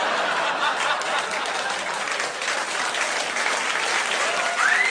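A comedy-club audience applauding after a stand-up punchline. One voice in the crowd gives a whoop that rises and falls near the end.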